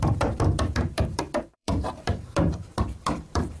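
Foley performance: a rapid run of sharp knocks and taps on wooden boards, about five a second, with a brief break a little under two seconds in.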